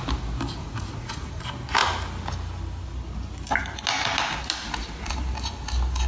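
Precision screwdriver clicking against the screws of a laptop's small circuit board as they are loosened: a few sharp, separate clicks, with a quick run of them about four seconds in.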